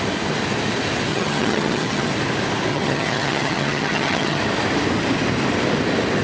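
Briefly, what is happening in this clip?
Covered hopper and tank cars of a mixed freight train rolling past close by: a steady, loud rumble of steel wheels on the rails.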